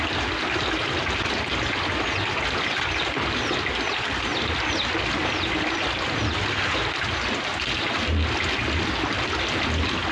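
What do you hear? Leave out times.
Steady trickle of running water, with faint scattered ticks.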